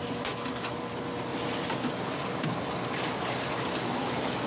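Steady rush of water from running aquarium pumps and filtration, with a couple of light plastic clicks.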